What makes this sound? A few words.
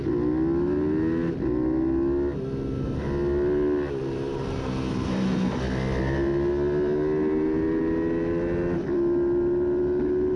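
minibike engine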